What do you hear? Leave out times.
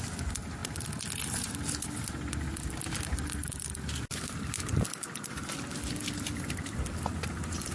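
Open wood fire of dry sticks and twigs crackling, with frequent sharp irregular pops and snaps over a low steady rumble.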